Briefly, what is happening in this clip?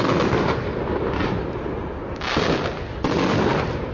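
Fireworks display: a string of about eight loud shell bursts at irregular intervals, each bang fading out in a rumbling tail.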